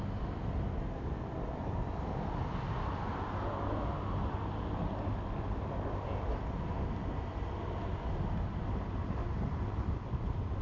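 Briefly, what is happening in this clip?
Wind rumbling on the microphone while riding a Honda Click 125i scooter, its small single-cylinder engine running steadily at cruising speed underneath.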